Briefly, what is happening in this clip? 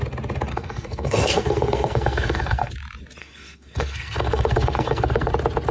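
Kitten purring.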